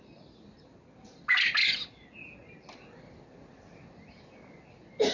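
Japanese quail calling in short bursts: a quick double note about one and a half seconds in, and another brief double sound near the end.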